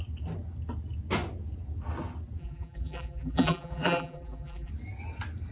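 Cutlery and serving spoons clinking against glass bowls and plates during a meal: a few light clinks, then two sharp ones a little past halfway. A low steady hum runs underneath.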